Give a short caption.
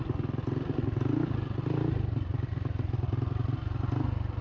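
Trailmaster MB200 mini bike's modified Predator 212cc Hemi single-cylinder four-stroke engine running steadily at riding speed, with small rises and dips in throttle, as the bike rolls over a rough dirt trail.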